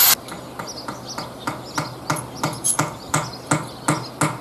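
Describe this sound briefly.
Hammer blows on a timber wall plate.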